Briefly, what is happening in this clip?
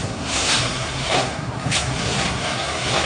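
Crushed stone gravel being scooped by hand and tipped into a plastic basket.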